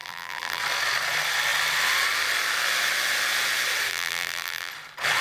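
An RC car's electric motor and drivetrain spinning its wheels up to high speed off the ground: a loud, steady whirring whine that rises in pitch as it winds up, eases briefly near the end, then winds up again.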